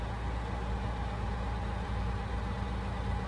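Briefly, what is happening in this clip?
Inside the cab of a Freightliner Inspiration semi truck on the move: a steady low diesel engine drone with an even hum.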